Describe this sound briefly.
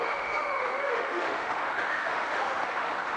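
A crowd applauding and cheering.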